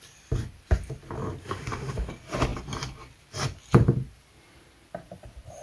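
Handling of a wooden model ship hull on its building board: a few sharp wooden knocks, loudest about half a second in and about three and a half seconds in, with scraping and rubbing between as the board is shifted and a small wooden part is picked up.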